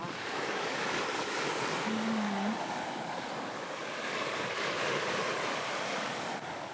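Surf breaking on a sandy beach, mixed with wind on the microphone: a steady rushing noise throughout.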